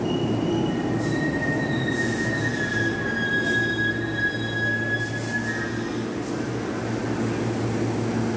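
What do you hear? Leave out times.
New York City subway M train at the platform.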